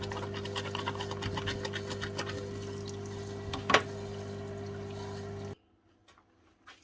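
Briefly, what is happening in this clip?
Parts-washer pump humming steadily while solvent pours from its nozzle over metal hammer parts being scrubbed with a brush, with scattered small clicks and scrapes and one sharper knock.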